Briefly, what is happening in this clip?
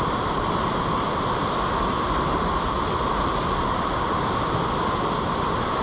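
River rapids running high and fast, a steady, unbroken rush of water.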